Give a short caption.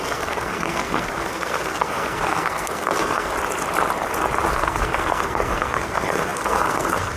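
A plus-size mountain bike (Trek Fuel EX 9.8 27.5 Plus) rolling over a gravel fire road. Its fat tyres crunch steadily over the stones and the bike rattles with many small clicks.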